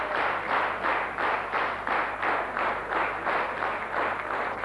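An audience clapping in unison, a steady rhythmic applause of about three claps a second.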